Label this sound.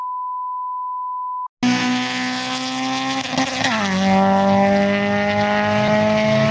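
car engine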